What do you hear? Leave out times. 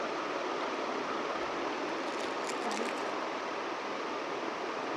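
Steady, even hiss of background noise.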